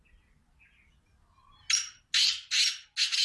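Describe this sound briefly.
Caged male black francolin (kala teetar) calling.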